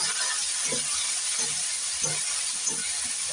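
Onion-tomato masala with ground spices sizzling in hot oil in a metal kadhai, with a flat metal spatula stirring and scraping it in short, irregular strokes. The masala is being fried until the oil separates.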